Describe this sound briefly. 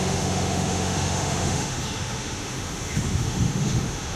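International IC CE school bus driving up and stopping close by, its engine running throughout.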